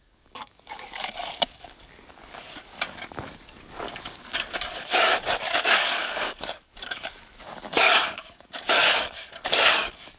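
A small hand shovel scraping snow off the ice and dumping it over an ice-fishing hole where a tip-up is set. The scrapes are scattered and faint at first, then from about halfway through come as a run of louder strokes about a second apart.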